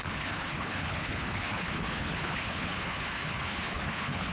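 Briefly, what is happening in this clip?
Fire trucks' engines running steadily at the scene.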